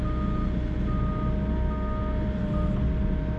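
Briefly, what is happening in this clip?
Volvo EC60E compact excavator's diesel engine running under load with a steady whine from the hydraulics as the boom and bucket dig and swing.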